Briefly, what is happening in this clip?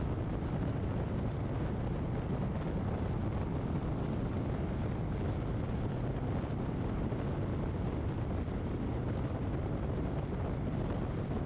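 Moto Guzzi Griso's V-twin engine running steadily at cruising speed, heard from on the motorcycle, with wind rushing over the microphone.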